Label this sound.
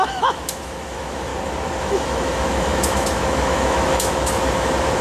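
locomotive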